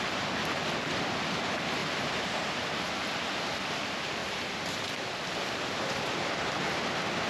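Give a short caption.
Steady rush of sea surf on the shore.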